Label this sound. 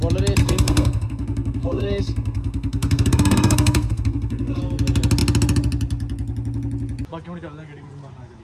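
motorcycle engine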